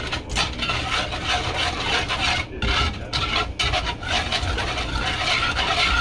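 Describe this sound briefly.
Wire whisk beating a thin liquid sauce in a wooden bowl: a rapid, steady swishing and ticking of the wires against the wood.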